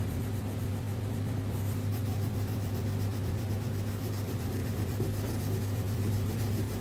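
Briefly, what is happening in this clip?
Felt-tip marker rubbing and tapping on paper as a bonnet is coloured in, a faint run of small scratchy strokes, over a steady low electrical hum.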